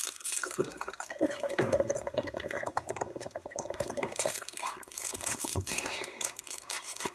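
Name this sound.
pouring liquid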